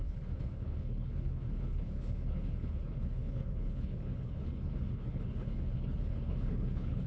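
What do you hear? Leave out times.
Interior of a 2008 New Flyer D40LFR city bus under way: its Cummins ISL diesel and Allison B400R automatic transmission running, with road and tyre rumble underneath.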